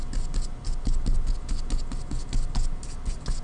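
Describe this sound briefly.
A paintbrush loaded with acrylic paint scrubbing and dabbing on paper and palette, in short uneven strokes, with light taps and handling noises on the tabletop.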